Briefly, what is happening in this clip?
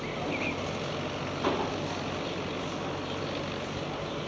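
City street ambience: a steady wash of traffic noise with a low hum.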